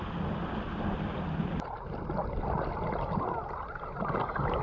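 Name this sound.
water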